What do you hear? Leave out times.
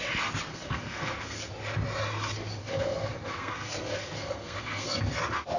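A spoon stirring sugar and butter in a saucepan, scraping the pan in repeated irregular strokes while the sugar has not yet dissolved.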